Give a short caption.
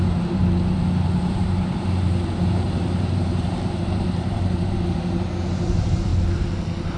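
Steady low mechanical hum of a running motor.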